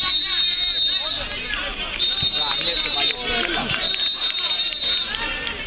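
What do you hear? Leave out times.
Referee's whistle blown in three long, steady blasts, the signal typical of full time, over men shouting and crowd chatter.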